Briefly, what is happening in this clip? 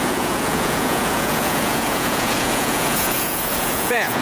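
Warehouse conveyor machinery running steadily, with voices talking over it.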